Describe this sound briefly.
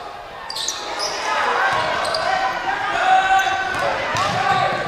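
Basketball game sounds in an echoing gym: the ball bouncing on the hardwood court amid players' and spectators' shouting voices throughout.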